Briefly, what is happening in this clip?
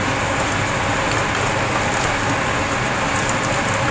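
Small dried anchovies frying in hot oil in a metal wok: a steady sizzle, with a few clicks of the wooden spatula against the pan as they are stirred.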